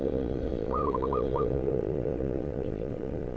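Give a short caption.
Zebra dove (perkutut) cooing.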